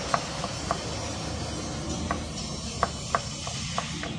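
Kitchen knife chopping red onion on a wooden board: irregular sharp taps of the blade striking the wood, over a steady background hiss.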